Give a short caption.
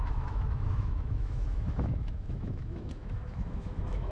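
Wind buffeting the microphone of a camera riding on a moving bicycle, a loud, steady low rumble, with a few knocks from the ride over paving. Later on comes a quick run of light ticks.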